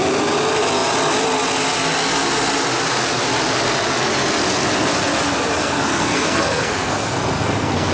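Race car engines running on the track, loud and steady, with the engine pitch drifting up and down.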